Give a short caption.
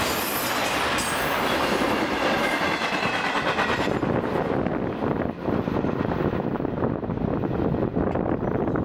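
Intermodal freight cars passing at speed, steel wheels running on the rails with a high, wavering wheel squeal coming and going.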